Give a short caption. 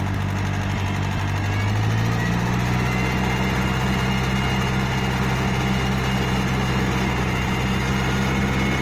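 Ferguson tractor engine running.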